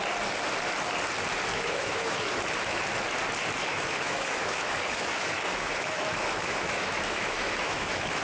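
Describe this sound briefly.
Audience applauding steadily, a sustained round of clapping.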